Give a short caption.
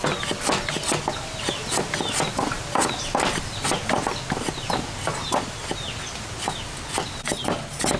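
Cleavers chopping lemongrass on a thick wooden chopping block: a fast, uneven run of sharp knocks, with more than one cleaver going at once.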